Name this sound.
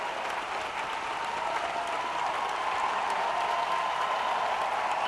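audience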